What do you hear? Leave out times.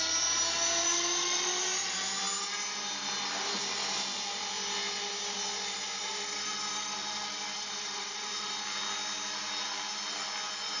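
Align T-Rex 450 electric RC helicopter spooling up and hovering.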